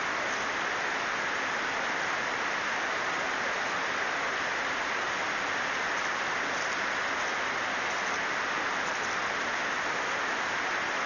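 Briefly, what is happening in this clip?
Steady rush of flowing water, an even hiss with no breaks or changes in level.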